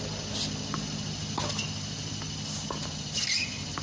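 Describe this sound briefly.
Tennis ball struck by rackets in a rally.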